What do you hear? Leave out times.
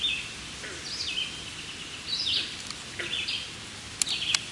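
Songbirds singing in a busy chorus, many short chirps and whistled notes overlapping without a break, over a faint low background rumble.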